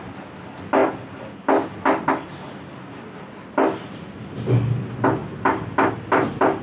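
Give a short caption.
Chalk writing on a chalkboard: a string of short, irregular taps and scrapes as the letters are formed, with brief pauses between words.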